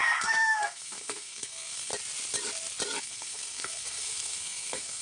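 Chopped garlic, ginger, onion and chili sizzling in hot oil in a steel wok as a spatula stirs them, with quick clicks and scrapes of the spatula against the pan.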